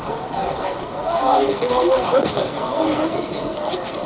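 A single sharp pop about two and a half seconds in, a pitched baseball smacking into the catcher's leather mitt, over faint crowd chatter.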